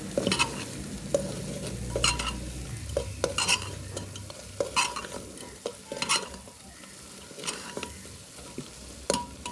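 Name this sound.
stirring pot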